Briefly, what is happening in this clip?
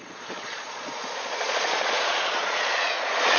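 Locomotive-hauled Network Rail test train led by class 97/3 diesel 97301 passing at speed, its diesel engine working hard.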